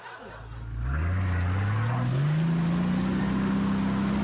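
Car engine revving up, loud: the pitch climbs over about two seconds from just after the start, then holds steady at high revs.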